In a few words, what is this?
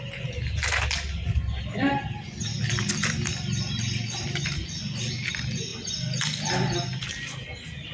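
bird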